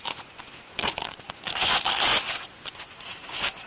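Footsteps crunching through dry leaf litter and bark mulch: a few light crackles at first, then a loud run of crunching from about a second in that lasts about a second and a half.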